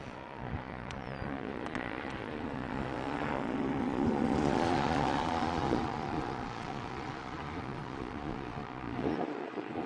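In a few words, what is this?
wind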